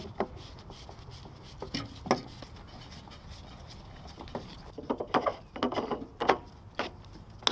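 Hand screwdriver driving the screws that hold the fuel filler neck's face at a car's fuel door, with scattered small ticks and scrapes of metal and plastic. Near the end come two louder short rattling clicks about a second apart as the fuel cap is gripped and turned.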